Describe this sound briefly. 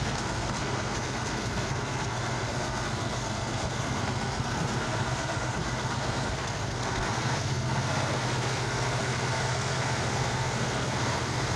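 Praga V3S truck's air-cooled six-cylinder diesel engine running steadily while the truck drives, heard from inside the cab with a constant low hum.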